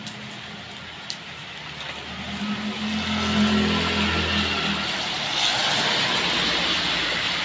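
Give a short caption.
Motor vehicles passing along a wet road, their tyres hissing on the wet surface as each swells and fades.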